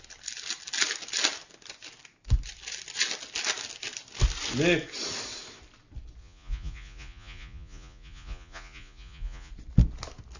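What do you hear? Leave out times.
Plastic wrappers and shrink-wrap on trading card packs and boxes crinkling and tearing as they are handled, in irregular bursts.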